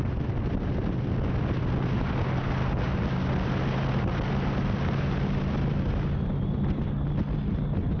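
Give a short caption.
Honda Shadow cruiser's V-twin engine running steadily while riding, with heavy wind noise on the helmet-mounted camera's microphone.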